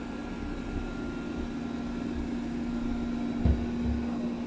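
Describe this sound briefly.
Honiture Q5 robot vacuum cleaner running in spot-cleaning mode on a rug.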